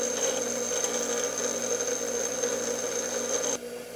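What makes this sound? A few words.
bench grinder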